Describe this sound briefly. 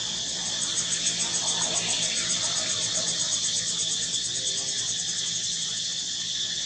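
Steady chorus of insects trilling, a high, fast pulsing buzz, with a few faint clicks.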